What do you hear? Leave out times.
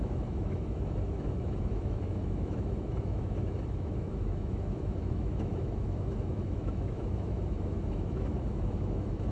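Steady low rumble of a semi truck driving on the road, engine and road noise together.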